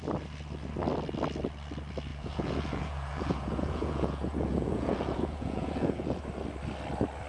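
Cessna 172R Skyhawk's four-cylinder Lycoming engine and propeller at takeoff power as the plane rolls and lifts off. It is a steady low drone that weakens near the end as the plane climbs away, with gusty wind buffeting the microphone throughout.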